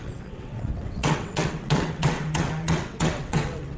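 A quick run of sharp knocks, about three a second, eight in all from about a second in, each ringing out under a vaulted brick roof.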